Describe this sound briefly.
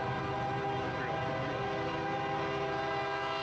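Diesel locomotive air horn on the lead Union Pacific GE C45ACCTE of an approaching freight train, sounded for a grade crossing.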